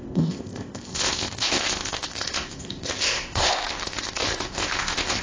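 Foil wrapper of an Upper Deck hockey card pack crinkling and tearing as it is opened by hand: an irregular run of crackles starting about half a second in.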